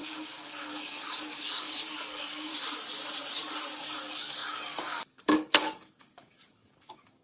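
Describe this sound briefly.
Angle grinder fitted with a sanding disc, running and pressed against a wooden tabletop: a steady grinding hiss with a high motor whine that wavers under load.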